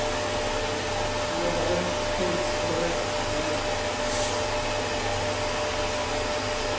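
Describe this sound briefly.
Electro-hydraulic power unit of a Phoenix PA-7335 in-floor scissor lift running steadily as the twin platforms rise, a motor hum with a steady whine.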